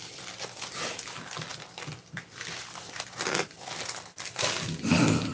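Plastic packaging crinkling and rustling as hands handle a small plastic bag of diamond-painting drills, with a louder rustle about four and a half seconds in.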